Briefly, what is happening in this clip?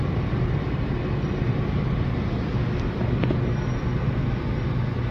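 Steady low rumble of a traffic jam heard from inside a car's cabin: the car's own engine and the vehicles around it idling and creeping forward.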